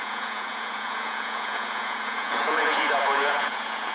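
CB radio receiver putting out steady band static, with a faint, weak voice coming through the hiss from about two and a half seconds in.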